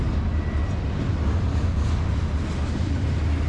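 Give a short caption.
Double-stack intermodal freight train rolling past slowly at restricted speed: a steady low rumble of the container well cars' wheels on the rails.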